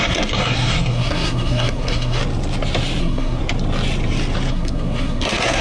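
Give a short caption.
Close-miked chewing and crunching of food, with small clicks and scrapes, over a steady low hum in a car cabin.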